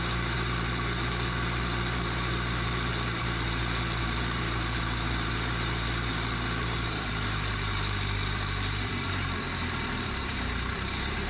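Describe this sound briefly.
Ursus 1014 tractor's turbocharged four-cylinder diesel engine (Martin Z 8002.12) running.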